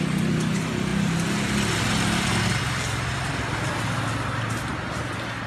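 A steady low engine hum, like a motor vehicle running, that eases off about five seconds in.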